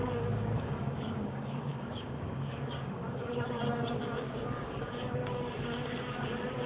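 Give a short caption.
Honeybee colony buzzing in an open hive: a steady, wavering hum of many bees, with faint scattered ticks over it.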